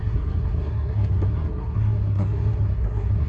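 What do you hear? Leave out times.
Heavy diesel machinery running with a loud, deep, steady rumble: a backhoe excavator working beside a loaded tipper truck.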